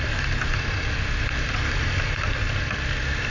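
ATV engine running steadily while riding a rough trail, with a few sharp knocks and rattles as the machine jolts over the ground.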